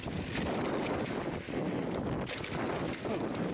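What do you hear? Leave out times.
Mountain bike riding downhill on a trail: a steady rush of wind on the microphone mixed with tyre noise and frequent rattles and knocks from the bike over rough ground, starting suddenly as the ride gets under way.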